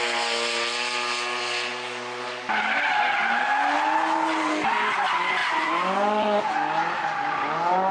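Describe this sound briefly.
Mazda FD RX-7 drift car's twin-rotor rotary engine revving hard, its pitch swinging up and down as the throttle is worked, with tyres squealing in screeching stretches while the car slides. The sound changes abruptly several times.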